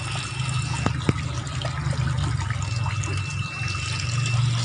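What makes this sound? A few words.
water tap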